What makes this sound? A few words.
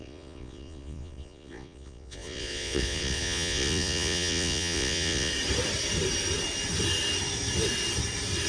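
vacuum cleaner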